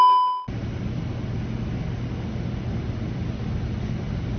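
A loud steady test-tone beep, the tone that goes with TV colour bars, used as an edit transition; it fades out under a second in. A steady low background hum follows.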